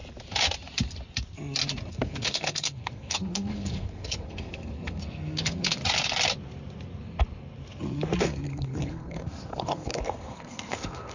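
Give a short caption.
Handling noise from a moving handheld phone: a run of quick light jingling clicks and rubbing, with faint voices in the background.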